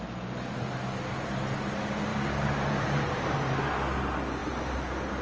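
A motor vehicle passing close by: engine hum with tyre and road noise that builds to its loudest about two and a half to three and a half seconds in, then eases.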